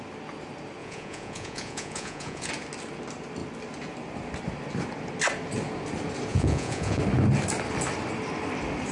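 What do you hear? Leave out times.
Dogs playing on a hardwood floor: scattered clicks and patter of claws and paws.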